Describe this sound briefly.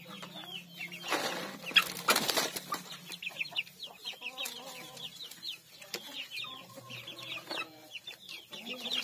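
Young village chickens peeping constantly in quick, falling high chirps, mixed with clucking.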